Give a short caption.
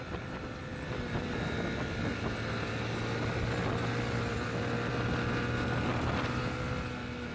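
Yamaha 150cc motorcycle engine running while riding, its pitch rising and falling gently with the throttle, with wind noise over it.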